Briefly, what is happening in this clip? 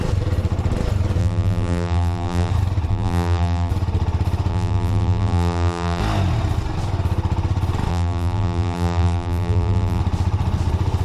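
KTM RC250 Special Edition's single-cylinder 250 cc engine running through its side-mounted muffler, heard right at the muffler outlet. It idles steadily, with several quick throttle blips in which the revs rise and fall back.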